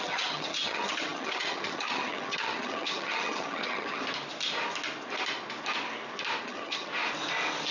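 Rottweiler panting in quick, even breaths, about two to three a second.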